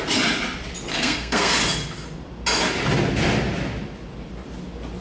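A few short knocks and bumps, such as clatter in a busy restaurant, over a steady low hum.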